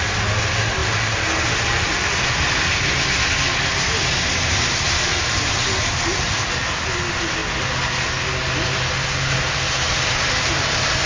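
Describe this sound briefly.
Model train running on a layout's track.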